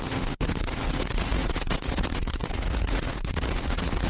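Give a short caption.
Loud, steady buzzing hiss from a tiny whoop micro quadcopter's onboard FPV recording.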